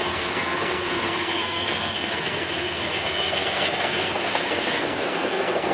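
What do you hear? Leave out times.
Horn of a Norfolk Southern GE C40-9W diesel locomotive sounding for a grade crossing: one long blast, a brief break.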